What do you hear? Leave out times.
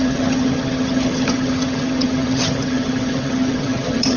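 Small clicks and taps as M2 screws are pushed down through a flight-controller and VTX stack in a plastic drone frame.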